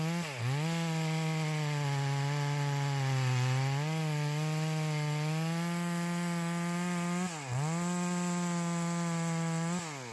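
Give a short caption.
Clone Stihl 660 two-stroke chainsaw with a Cross Performance MMWS cylinder running at full throttle while cutting through a large log. Its pitch sags again and again as the bar is pushed into the wood and recovers as the load eases.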